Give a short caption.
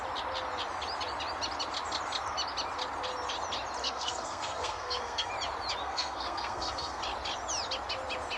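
Eurasian reed warbler singing.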